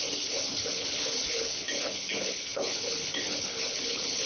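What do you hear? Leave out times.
Oil sizzling steadily as fish pieces shallow-fry in a frying pan, with scattered clicks and scrapes of a spatula stirring in an aluminium pot.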